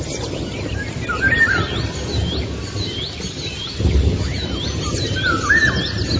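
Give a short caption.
Several birds chirping and calling, with many short, repeated high chirps.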